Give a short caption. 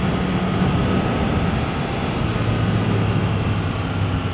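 Yamaha MT-10's crossplane inline-four with an Akrapovič exhaust running at a steady cruise under a constant rush of wind and road noise.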